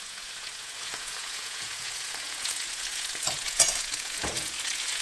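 Chopped vegetables sautéing in olive oil in a cast-iron skillet, sizzling as cooked linguine is tipped in and stirred, the hiss swelling from about half a second in. Short knocks and scrapes of a metal slotted spatula against the pan join in midway, the loudest about three and a half seconds in.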